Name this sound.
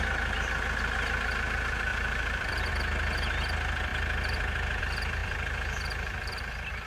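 engine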